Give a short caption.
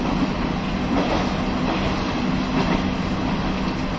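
KiHa 32 single-car diesel railcar running along the track, heard from inside.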